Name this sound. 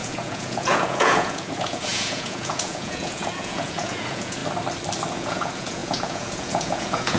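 cooking pot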